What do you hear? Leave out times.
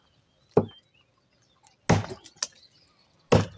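Hand axe chopping into a standing tree trunk.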